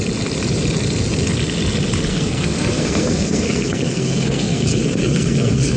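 Pieces of fish frying in hot oil in a frying pan on a portable gas camp stove: a steady crackling sizzle, with a few small clicks about three and a half seconds in.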